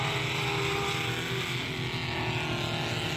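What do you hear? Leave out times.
Trucks racing around a speedway oval, their engines running hard with the pitch slowly rising and falling as they lap and pass.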